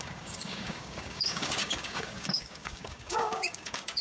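Riding lawn mower with a broken differential being pushed by hand, its knobby tyres rolling and crunching over gravel and pavement with scattered clicks and rattles. A brief pitched squeal sounds about three and a half seconds in.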